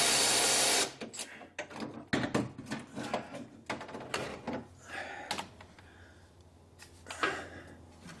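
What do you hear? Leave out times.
Electric ratchet wrench running in several short bursts.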